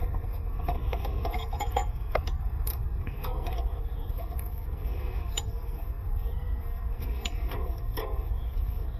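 Irregular small metallic clicks and clinks as brass refrigerant-hose fittings are handled and threaded onto a vacuum pump's brass ports, over a steady low rumble.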